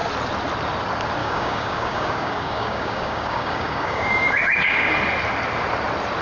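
Steady outdoor ambience, an even hiss of open countryside, with a short, high bird chirp about four and a half seconds in.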